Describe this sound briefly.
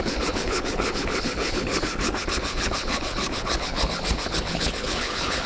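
Hand sanding with folded 180-grit sandpaper on a plastic wheel trim: quick back-and-forth rubbing strokes that smooth the repaired spots ready for primer.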